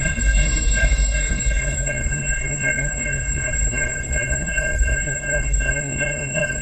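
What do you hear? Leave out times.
Railroad crossing bell ringing steadily while the crossing is active, over the low rumble of an approaching freight train's diesel locomotives.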